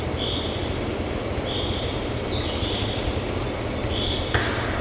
Narewka, Poland - Białowieza Forest is killed (binaural)
In the national holiday (Constitution Day on May 3), with the consent of the Polish government is destroyed national treasure of nature, beautiful and magical place, Bialowieza Forest.